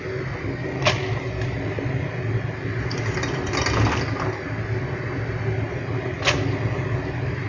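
Handfuls of chopped purslane being lifted from a metal colander and dropped into a pot of boiling water. A few sharp clicks and taps, a couple of seconds apart, sound against the metal, over a steady low hum.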